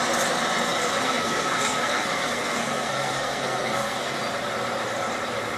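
An engine idling steadily, a low even hum with hiss over it.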